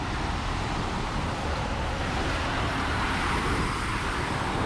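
Road traffic noise from vehicles passing on a busy road, a steady wash of sound that swells slightly about three seconds in.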